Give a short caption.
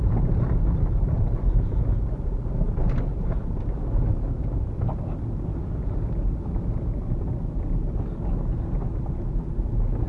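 Inside the cabin of a 1999 VW Golf Mk4 1.9 TDI crawling over a rough, muddy snow track: the four-cylinder turbodiesel running with a steady low rumble from tyres and body.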